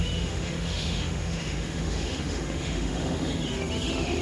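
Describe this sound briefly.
Small birds chirping and singing in many short, quick-bending calls, over a steady low background rumble. Leaves rustle and crunch as a Malayan tapir pulls at and chews a leafy branch.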